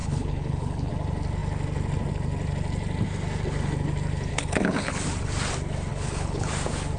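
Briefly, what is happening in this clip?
Mercury 60 outboard motor running steadily at low speed.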